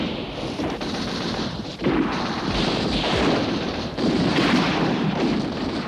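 Battle sounds of gunfire and artillery: a dense rattle of shots, with sudden louder bursts about two seconds and about four seconds in.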